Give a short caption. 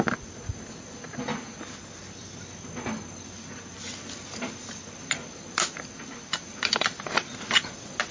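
Irregular clicks and taps of a metal hand tool and plastic-and-metal saddle clamp parts as a bicycle saddle is fitted onto a seatpost's clamp head and the clamp bolt is worked.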